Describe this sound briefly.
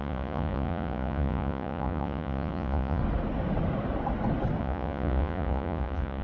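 Wind buffeting the microphone: a gusty low rumble over a steady rushing hiss.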